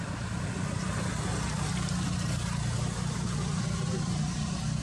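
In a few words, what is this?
motorbike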